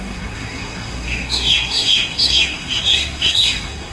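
A bird calling a quick run of short, high, falling chirps, several a second, starting about a second in, over a steady low background rumble.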